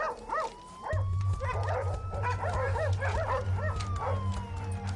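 Tracking dogs barking and yelping excitedly in rapid, overlapping calls. A steady low drone comes in about a second in.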